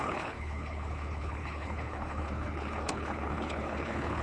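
Dodge Ram 250 pickup's engine idling steadily, growing louder about half a second in. A single sharp click sounds near the three-second mark.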